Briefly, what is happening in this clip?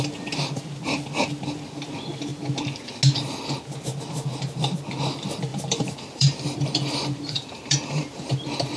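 Hand roller stitching tool being rolled and pressed over a rubber tyre patch on the tyre's inner liner: light, irregular clicking and scraping.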